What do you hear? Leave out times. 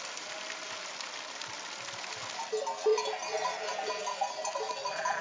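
A flock of sheep bleating, several wavering calls at a time.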